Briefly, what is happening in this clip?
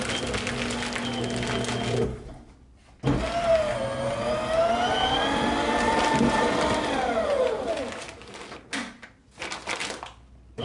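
AmazonBasics 12-sheet cross-cut paper shredder's motor running and chewing through a thick wad of newspaper flyers.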